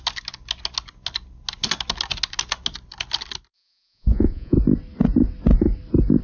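Soft, rapid clicking of keyboard typing, then after a brief silence a loud, fast heartbeat of low thumps, about three a second, over a faint steady hum, as heard through a stethoscope held to a dog's body.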